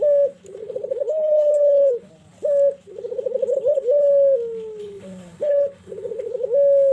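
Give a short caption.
Barbary dove (puter) cooing repeatedly.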